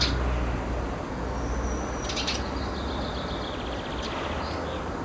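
Garden songbirds calling: short high chirps, and about halfway a high thin held note followed by a rapid trill, over a low steady background hum.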